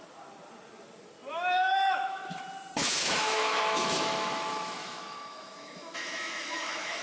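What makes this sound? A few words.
impact hammer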